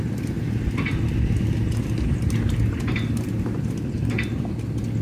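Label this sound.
ambience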